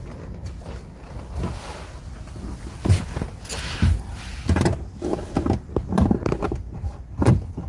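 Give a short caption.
Plastic clicks and knocks of a car glove box being opened and its trim pieces unclipped to reach the cabin air filter.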